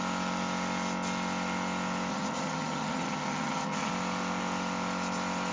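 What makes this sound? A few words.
spray gun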